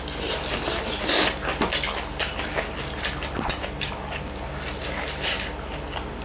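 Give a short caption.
Eating sounds: chewing, and fingers working food on steel plates with scattered clicks and clinks, over a steady low hum.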